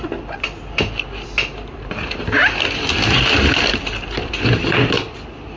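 Cardboard box and plastic packaging rustling and scraping as toy parts are pulled out. A few light knocks come first, then louder crinkling and rustling in the second half.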